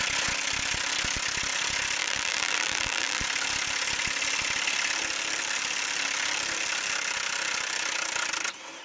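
Milwaukee cordless impact wrench hammering steadily on a seized 15/16-inch bolt, trying to back it out, then stopping suddenly near the end. The bolt is stuck fast: it later took heat from a torch before it would even start turning.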